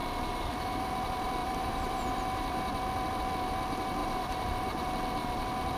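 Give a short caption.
Electric motor and gear drive of a Traxxas Stampede 4x4 RC car whining steadily as it drives, heard from a camera mounted on the car, its pitch shifting slightly with speed. Underneath runs a steady noise of the tyres rolling over gravel.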